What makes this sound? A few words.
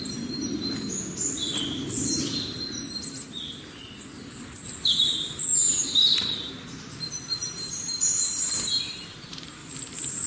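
birds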